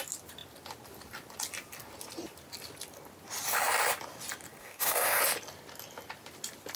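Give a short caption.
Eating sounds: bites and chewing of spicy Buldak-ghetti noodles and cheese kielbasa sausage.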